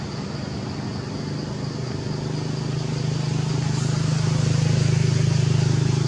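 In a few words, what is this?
engine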